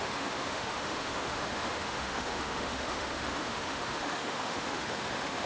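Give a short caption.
Rushing water of a rocky stream cascading over boulders, a loud, steady rush.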